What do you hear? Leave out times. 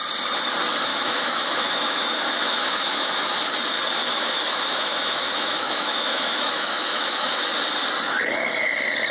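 A steady high-pitched whistle of air jetting through the nozzle of a homemade waste-oil micro forge burner as it is fired up, over a rushing hiss.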